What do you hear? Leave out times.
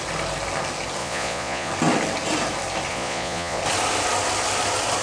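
Batter-coated vegetable 'fish fry' pieces deep-frying in hot oil in a steel kadai.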